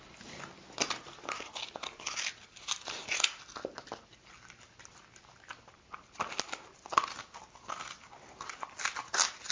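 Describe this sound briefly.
A dog biting and chewing puffed rice biscuits: irregular runs of crisp, dry crunches with short pauses between mouthfuls.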